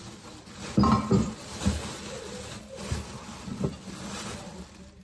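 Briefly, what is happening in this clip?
Rustling and crinkling of wrapping, with a few knocks and clinks as Christmas decorations are handled out of a storage bin.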